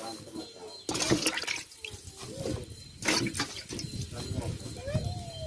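Wet leafy vegetables being handled over a basin of water, with splashes and a few sharp knocks, under talking voices.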